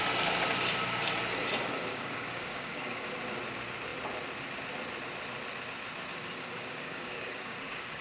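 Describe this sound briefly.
Road traffic going by.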